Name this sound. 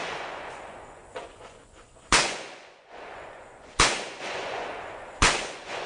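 revolver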